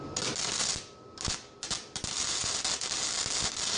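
Flux-core wire-feed welding arc crackling and spitting as a nut is welded to a steel plate. The arc strikes about a third of a second in, drops out after about half a second with a single pop, then strikes again and crackles steadily with sharp snaps.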